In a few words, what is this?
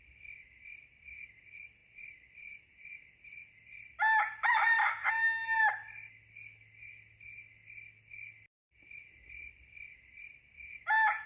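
rooster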